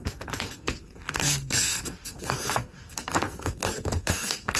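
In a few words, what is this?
paper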